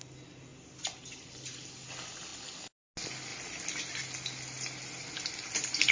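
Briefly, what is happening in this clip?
Batter-coated aloo chop (besan-dipped potato balls) deep-frying in hot oil.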